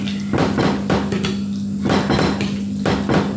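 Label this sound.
spoon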